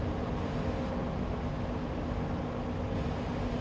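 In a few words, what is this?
light rail train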